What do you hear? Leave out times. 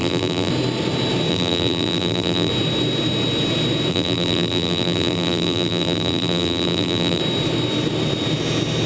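TA-4J Skyhawk's Pratt & Whitney J52 turbojet heard from inside the cockpit in flight: a steady rush of engine and airflow noise with a high turbine whine held at an even pitch.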